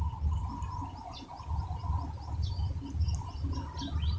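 Small birds chirping in the background: many short, high chirps, with a quick run of notes in the middle, over a low rumble.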